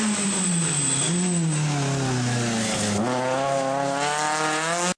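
Rally car engine revving as the car comes into a junction, its pitch rising and falling through the gear changes, then climbing steadily as it accelerates hard away from about three seconds in.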